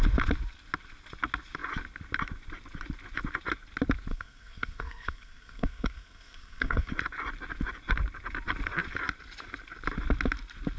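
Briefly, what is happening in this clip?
Mountain bike ridden over rough forest singletrack, heard from a camera on the handlebars: continuous tyre rumble and rattling, with frequent sharp knocks from roots and rocks.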